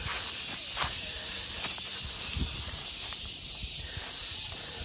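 Steady high-pitched drone of forest insects, with a few soft thuds of footsteps on the trail.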